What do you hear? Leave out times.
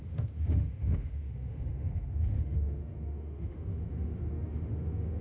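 Steady low rumble of a car being driven, heard from inside: engine and road noise.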